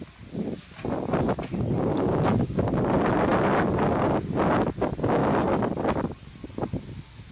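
A loud gust of wind buffeting the microphone for about four seconds, starting about one and a half seconds in and dropping away suddenly. Before and after it come short rustles and clicks of nylon webbing straps and a metal carabiner being handled.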